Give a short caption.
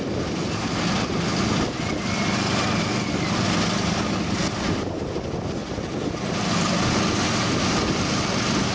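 Vintage combine harvesters running steadily as they work, their engines and threshing machinery giving a constant mechanical clatter and hum.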